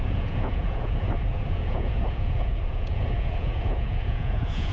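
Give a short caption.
Wind rushing over the microphone of a racing cyclist's camera, mixed with steady road and drivetrain noise and scattered small knocks.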